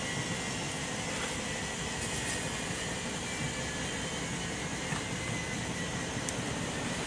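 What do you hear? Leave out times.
Samsung WF80F5E0W4W front-loading washing machine on its final spin with a badly unbalanced load: a steady rushing drum noise.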